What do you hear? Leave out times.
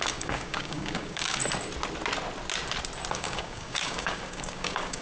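A draft horse in logging harness walking through forest undergrowth: irregular sharp clinks of the harness chain and metal fittings, with its footfalls.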